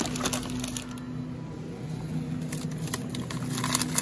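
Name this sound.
plastic packaging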